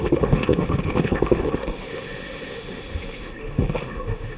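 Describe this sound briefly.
Scuba diver breathing through a regulator underwater: long bubbling, gurgling exhalations alternating with short hissing inhalations, about four breaths.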